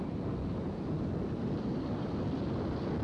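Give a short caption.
Steady wind noise buffeting the microphone over the road and engine noise of a moving vehicle.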